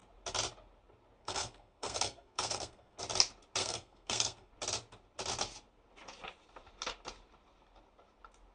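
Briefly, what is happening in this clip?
Olympia Traveller De Luxe manual portable typewriter being typed on, its type bars striking the platen.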